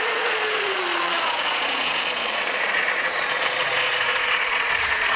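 Fiolent angle grinder's electric motor running with a loud, rough noise and a whine that slowly falls in pitch. The repairer takes the noise for a burnt-out armature rather than worn bearings.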